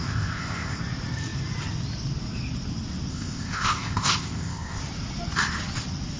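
Hands and a small plastic toy scraping and scooping gravelly dirt: a few short, rough scrapes from about three and a half seconds in, over a steady low background rumble.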